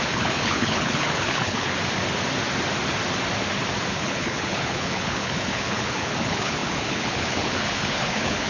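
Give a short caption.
Small mountain stream cascading over rocks.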